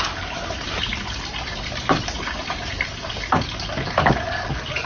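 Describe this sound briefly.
Bamboo poles knocking and clattering now and then as they are handled and laid across a frame, over a steady outdoor hiss.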